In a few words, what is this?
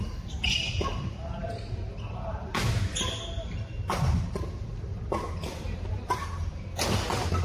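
badminton racket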